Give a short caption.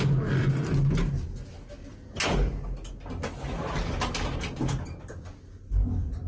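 An old elevator's hinged landing door is handled with a few clicks and knocks.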